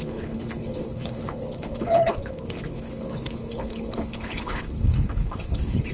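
A small fish being swung in on the line and unhooked by hand in a jon boat: scattered sharp clicks and knocks of handling the fish and lure, with water splashing. There are a few louder low thumps against the boat about four and a half seconds in.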